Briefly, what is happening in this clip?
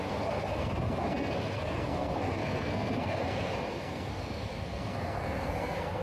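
Electric-hauled express train with LHB coaches running through a station at high speed. A deep low hum comes in first as the locomotive approaches and passes.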